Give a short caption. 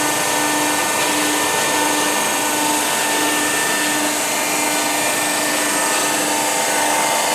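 Benson hydraulic guillotine's electric motor and hydraulic pump running steadily with a constant whine and hum.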